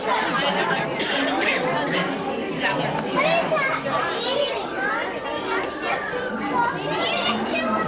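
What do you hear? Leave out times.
Indistinct chatter of a crowd of visitors, adults and children, many voices overlapping at a steady level with no single speaker standing out, in a large indoor hall.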